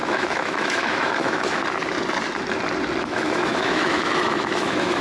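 Gotrax GX1 dual-motor electric scooter riding in turbo mode over hard-packed gravel: a steady motor hum with the noise of the tyres on the gravel, and a single sharp click a little after two and a half seconds in.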